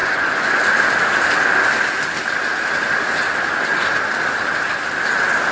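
Heavy tropical-storm rain falling in strong, gusty wind: a steady, even hiss.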